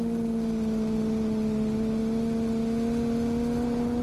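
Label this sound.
drone motors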